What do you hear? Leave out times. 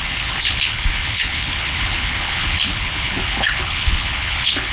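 Wet eating-by-hand sounds: fingers squishing rice mixed with chicken gravy and mouths chewing, heard as short, irregular clicks and smacks.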